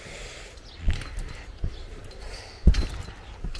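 Trampoline mat thudding under a child's bounces and landings: a few dull low thumps, the loudest about three seconds in.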